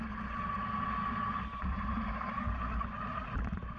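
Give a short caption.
Small competition robot driving, its electric drive motors whirring over a steady low rumble, heard through a camera mounted on the robot; the whine waxes and wanes as it moves.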